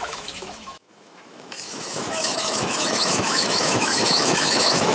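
Brief silence, then a steady scraping sound starts about one and a half seconds in and carries on.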